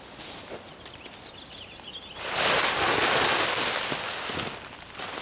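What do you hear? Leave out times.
Tent rainfly fabric rustling and swishing as it is thrown over the tent poles and pulled into place.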